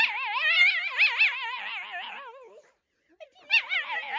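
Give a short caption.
Sighthound howling in long warbling calls while being tickled on its back.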